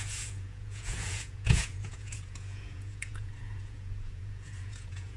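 Hands rubbing a freshly glued sheet of patterned paper flat onto a card base: faint paper swishes, a soft knock a little under two seconds in, then a few light clicks, over a low steady hum.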